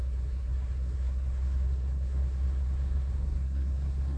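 Renault 4L's engine droning steadily at low speed, heard from inside the cabin, with the low hum shifting slightly about three seconds in.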